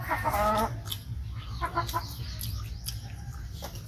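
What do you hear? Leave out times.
Chickens clucking faintly, a few short calls.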